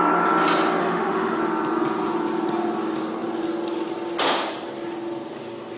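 A large gong ringing and slowly fading after a strike, its several steady tones held together. About four seconds in there is a single sharp knock, after which the ringing briefly grows louder again.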